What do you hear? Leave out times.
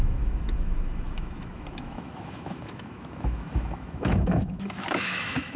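A car's power window being lowered.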